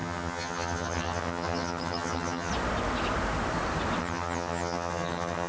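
Small birds chirping in quick, high twittering runs, over a low rumble that slowly grows louder toward the end.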